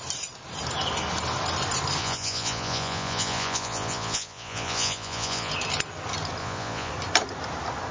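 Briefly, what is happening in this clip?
A ring of keys jangling and clicking as a key is worked into a brass doorknob lock.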